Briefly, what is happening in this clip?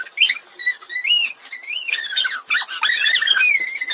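High-pitched squealing and shrieking voices in quick, irregular bursts during rough play.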